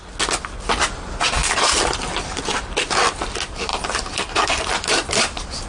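A plastic cup clattering and scraping on paving stones as a pug shoves it along with its face. It comes as irregular clicks and scrapes, several a second, and stops shortly before the end.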